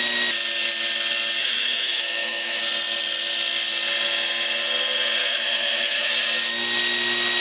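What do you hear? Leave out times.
Belt grinder running steadily, a motor hum and whine under a continuous high grinding hiss as spring steel from a leaf spring is pressed against a used belt. This is the first rough grind of the blade's profile and edge bevels, and the hiss changes slightly as the blade is shifted on the belt.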